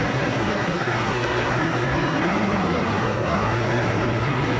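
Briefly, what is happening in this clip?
Chinese-made ship's engine running steadily at a constant speed, heard close up in the engine room.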